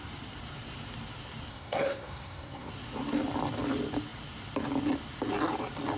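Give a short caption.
A steel spoon stirring a thick coconut-and-curd curry in a clay pot.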